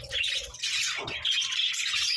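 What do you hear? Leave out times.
A flock of budgerigars chattering continuously, a dense mix of warbling, chirps and squawks, with a few soft low thuds.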